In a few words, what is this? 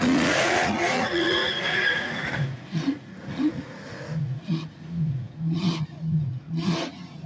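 car engine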